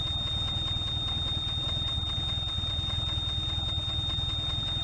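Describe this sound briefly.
Yamaha F60 four-stroke outboard idling with a low, even rumble while its overheat warning buzzer sounds one continuous high-pitched tone. The alarm marks the coolant temperature passing 90 °C at idle: the engine is overheating, which the mechanic puts down to a faulty water pump, a thermostat that won't open, or a blocked cooling passage.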